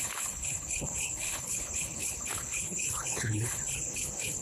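Night insects, crickets, chirping steadily in rapid, even pulses, with a few faint snaps from the brush. A brief low sound stands out about three and a half seconds in.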